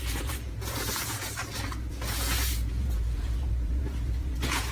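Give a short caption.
Rustling and crinkling of a blue surgical wrap sheet and cloth gown being handled and folded into a pack, in short irregular strokes over a steady low hum.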